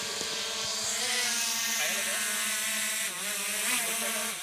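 Quadcopter drone's propellers buzzing steadily as it hovers overhead, a whine of several tones whose pitch wavers up and down a few times as the motors adjust.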